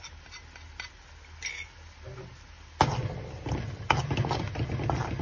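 Turmeric powder tipped onto onions frying in oil in a metal wok, with a faint sizzle and a few light clicks. About three seconds in, a steel spoon starts stirring, clinking and scraping against the pan over the frying.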